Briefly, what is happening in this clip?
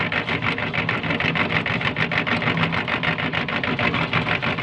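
Belt-driven meat grinder running steadily as it grinds falsa berries, a constant motor hum under a fast, even rattle.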